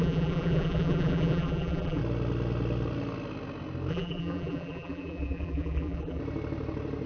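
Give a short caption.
A large motor-vehicle engine running steadily.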